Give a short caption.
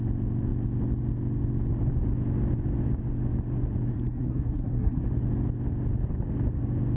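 Harley-Davidson Sportster 1200 Custom's air-cooled V-twin engine running steadily at cruising speed, heard from on board the motorcycle.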